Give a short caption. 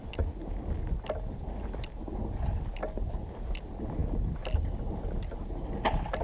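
Wind buffeting the microphone as a steady low rumble, with a scatter of small irregular clicks and taps over it.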